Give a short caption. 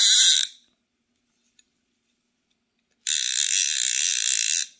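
Aluminium click-and-pawl fly reel (VR Trutta Perfetta, 2¾") with its spool spinning, the pawl rattling over the gear in a fast, high-pitched buzz. It comes in several runs.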